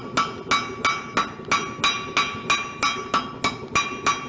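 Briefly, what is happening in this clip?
Hand hammer striking a red-hot railroad spike on an anvil, forging out the knife blade.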